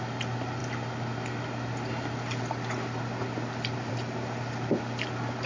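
Steady low hum with faint scattered small clicks, and one short soft knock about five seconds in.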